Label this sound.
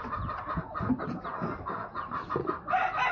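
rooster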